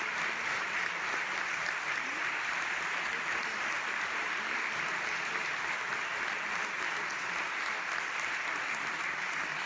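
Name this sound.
applause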